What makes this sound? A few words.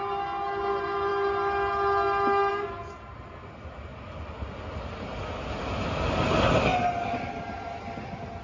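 train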